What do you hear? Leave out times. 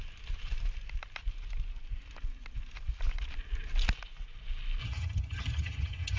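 Mountain bike descending a dirt trail at speed: tyres crunching over dirt and roots and the bike rattling over the bumps, over a steady low rumble.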